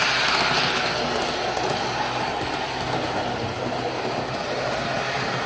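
HO-scale Athearn Genesis SD45-2 model diesel locomotive running on the layout track: a steady hum of its motor and gearing with wheels rolling on the rails, getting a little quieter over the first few seconds as it moves away.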